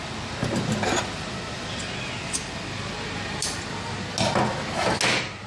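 Electrical insulating tape being pulled off its roll and wrapped around wire joints: a short rasping pull about half a second in, then several sharp clicks and rips of tape and handled wires, the loudest a little before the end.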